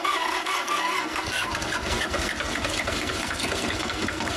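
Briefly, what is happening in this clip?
Ford 1710 tractor's three-cylinder diesel engine cranked over by the starter on a cold morning.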